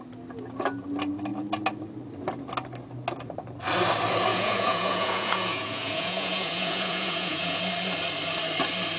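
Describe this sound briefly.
Schylling tin Mechanical Robot toy: a few light clicks as it is handled.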